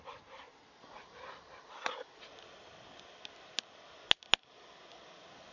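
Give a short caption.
Plastic knife cutting the edges off a slab of dough on a wooden board: faint scraping and rubbing with scattered sharp taps.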